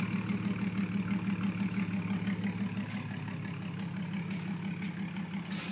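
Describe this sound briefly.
2008 GMC Sierra pickup with a straight-piped exhaust starting up and idling loud and unmuffled, with a steady pulsing exhaust beat.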